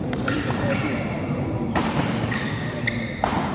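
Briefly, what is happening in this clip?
Badminton rally: rackets strike the shuttlecock several times, sharp cracks that echo in the hall, over the chatter of voices.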